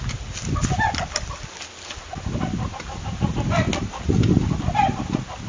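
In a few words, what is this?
chicken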